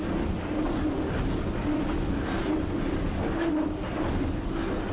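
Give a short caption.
An EP1 electric locomotive running on the line, heard from inside its cab: a steady rumble of wheels on rails with a wavering hum and light knocks over it.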